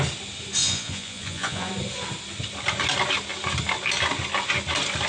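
Thick yogurt with ground spices being stirred and beaten in a bowl: irregular wet scrapes and light clicks of the utensil against the bowl, with a louder scrape about half a second in.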